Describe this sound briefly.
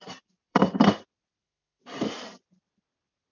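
Dishes handled on a kitchen counter.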